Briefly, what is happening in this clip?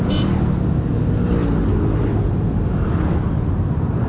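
Yamaha Mio automatic scooter's small single-cylinder engine running steadily on the move, its note rising and falling a little with speed, over road and traffic noise with a few vehicles passing.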